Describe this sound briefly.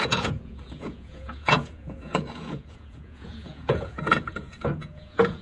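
Rusty brake parts from an Allis-Chalmers D17 Diesel being handled and worked loose by hand.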